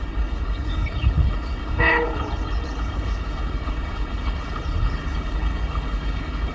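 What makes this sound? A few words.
train horn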